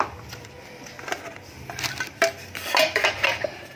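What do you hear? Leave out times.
A metal tin watch box and its lid being handled, clinking and knocking in short clusters.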